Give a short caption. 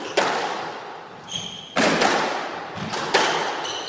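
A squash rally.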